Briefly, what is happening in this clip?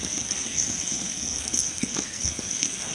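Steady, high-pitched chirring of insects.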